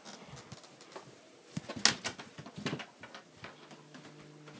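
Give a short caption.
Irregular light taps and knocks on a wooden floor.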